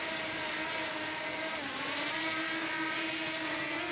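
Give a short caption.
DJI Mini 2 quadcopter hovering low, its propellers giving a steady whine.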